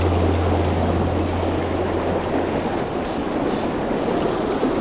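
River water rushing over rocks in a shallow riffle, a steady rush, with a few faint ticks near the start.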